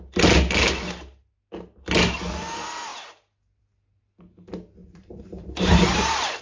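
Cordless brushless impact wrench undoing the big-end cap nuts on a Triumph Trident T150V crankshaft's conrod. It runs in three bursts of about a second each, the last after a short pause.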